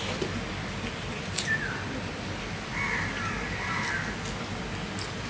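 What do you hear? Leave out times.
Fingers mixing rice and small fish curry on a stainless steel plate, with scattered sharp clicks and chewing. A bird caws a few times in the background.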